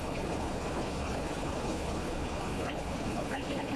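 Steady low rumble of idling and slowly passing cars, with faint voices near the end.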